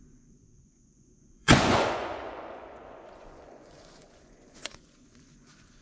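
A single gunshot about one and a half seconds in, its report fading off through the woods over a second or more. A short, sharp click follows about three seconds later.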